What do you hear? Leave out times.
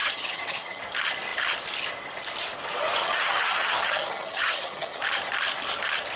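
HRP-4 humanoid robot's electric joint motors and gearing working as it moves through a gymnastic range-of-motion routine, giving runs of rapid clicking and rattling that come and go with its movements.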